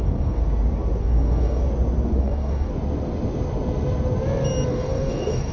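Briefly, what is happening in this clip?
4-inch FPV racing quadcopter's brushless motors and propellers buzzing in flight, the pitch wavering up and down with throttle over steady wind-like noise.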